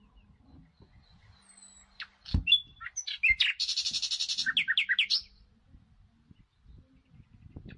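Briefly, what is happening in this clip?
Birds chirping in quick trills of rapidly repeated high notes, coming in several bouts with short pauses between. Underneath are soft low thuds and squelches, with a couple of sharper knocks, from hands and a blade working in wet mud.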